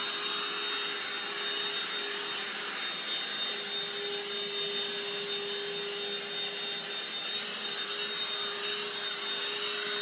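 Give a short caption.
Handheld cordless DustBuster vacuum running steadily with a constant motor whine and hiss as its nozzle is worked over a cat's fur.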